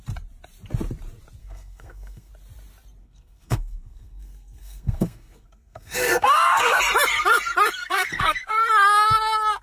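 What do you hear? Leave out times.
A man's voice in fits of breathy gasps.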